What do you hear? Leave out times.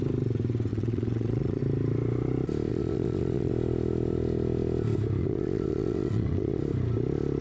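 Dirt bike engine running under way on a rutted dirt track, its note dipping briefly again and again as the throttle is rolled off and on, with rattles from the bike over the ruts.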